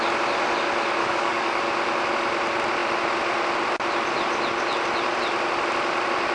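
Crane truck's engine and hydraulic drive running steadily under load, with a steady hum, while it hoists a piano. A short series of faint high chirps rises above it about four to five seconds in.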